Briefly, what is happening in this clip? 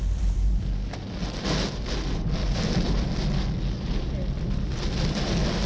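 Hurricane-force tropical cyclone wind and heavy rain lashing a car, a continuous loud rush of wind and rain.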